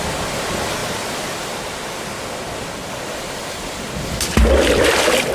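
Steady road and wind noise of a car driving. About four seconds in come two sharp knocks, then a louder, rougher noise for about a second and a half.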